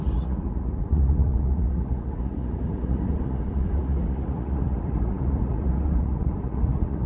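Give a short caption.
Steady low rumble of a car driving on a dirt road.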